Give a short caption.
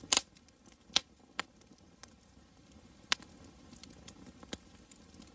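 Campfire burning faintly.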